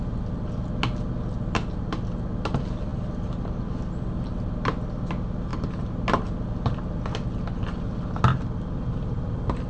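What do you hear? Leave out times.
Metal spoon mixing a wet ground-meat and vegetable filling in a plastic container, with irregular clicks and taps of the spoon against the container over a steady low hum.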